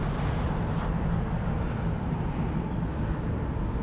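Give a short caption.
Steady low outdoor rumble, without words, of the kind left by traffic or by wind and water noise on the microphone.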